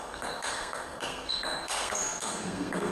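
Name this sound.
table tennis ball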